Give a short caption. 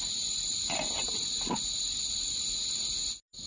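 Insects chirring steadily in two high-pitched layers.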